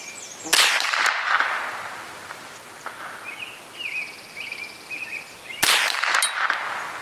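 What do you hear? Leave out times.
Semi-automatic CZ 511 .22 Long Rifle firing single barrel-warming shots.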